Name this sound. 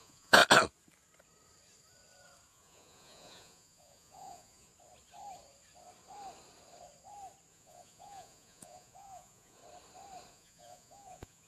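dove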